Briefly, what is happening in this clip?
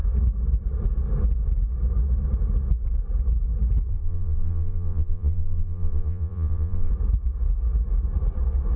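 Steady wind rumble over the microphone of a camera on a moving bicycle, mixed with tyre hiss on wet pavement.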